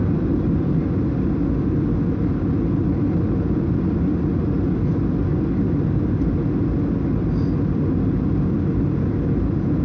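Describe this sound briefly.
Steady cabin noise of a Boeing 737-800 in flight on approach: engine and airflow rumble heard from inside the cabin at a window seat, deep and unchanging.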